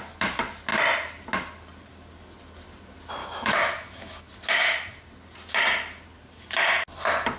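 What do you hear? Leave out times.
Kitchen knife slicing garlic cloves on a wooden cutting board.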